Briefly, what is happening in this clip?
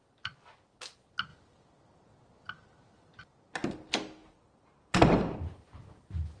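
Sparse light clicks of a finger flicking the plastic blades of a model wind turbine, a few of them with a brief faint ring.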